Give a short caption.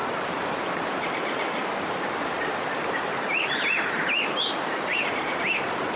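Steady rush of a waterfall with birds singing over it, from a relaxation ambience recording.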